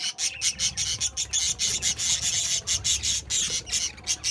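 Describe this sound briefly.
A flock of budgerigars chattering: a dense, continuous stream of rapid high chirps with a few brief lulls.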